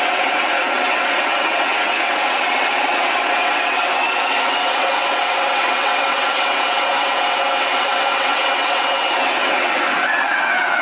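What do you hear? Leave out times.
Scale radial-engine sound of a Pratt & Whitney Wasp, played by a Mr. RCSound V4 sound module through two 3-inch speakers in an RC A-1 Skyraider model, running loud and steady.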